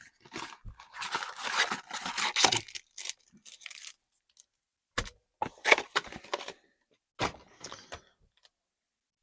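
Cardboard box and card-pack wrappers being handled as trash is cleared from the table. Crinkling and rustling for the first few seconds, then a few short knocks and taps, and a soft thump near the end.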